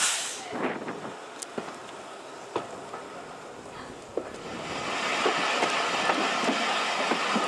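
Class 302 EMU driving trailer coach rolling slowly along the track: steel wheels on rail with scattered clicks and knocks, and wind buffeting the microphone in the first seconds. From about five seconds in, the rolling noise becomes louder and steadier, with many small clicks.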